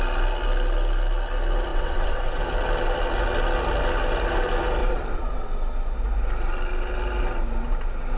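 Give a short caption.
Fendt 926 Vario tractor's six-cylinder MAN diesel engine running steadily under load while towing a full silage trailer, heard close up from outside the cab.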